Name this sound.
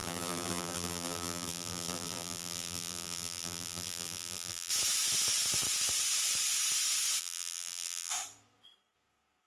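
pressure cooker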